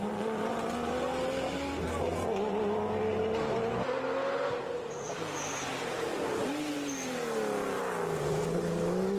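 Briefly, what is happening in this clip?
Historic rally cars driven hard on a closed stage, one after another, engines revving up through the gears with the pitch climbing, dropping at each lift or shift, and climbing again many times over.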